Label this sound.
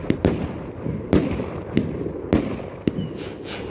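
firework cake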